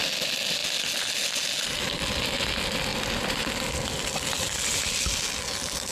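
Rainbow trout fillets sizzling in a hot stainless steel pan, with a few clicks and scrapes of a spatula. The sizzle is strong at first and drops to a softer sizzle about two seconds in.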